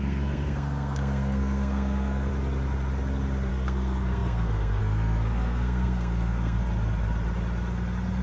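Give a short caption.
Off-road 4x4's engine running at low revs while crawling over rocks, its pitch wavering up and down.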